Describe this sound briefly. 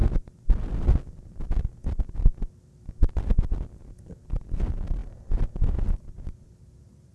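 Microphone handling noise.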